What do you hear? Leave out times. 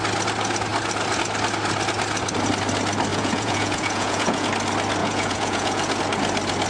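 Bulldozer's diesel engine running steadily with a deep, even drone.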